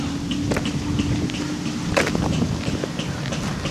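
Footsteps crunching along a dry dirt and gravel track, with wind rumbling on the microphone and a faint steady hum underneath; a couple of sharper clicks stand out.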